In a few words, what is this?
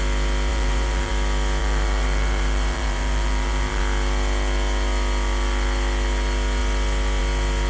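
electrical hum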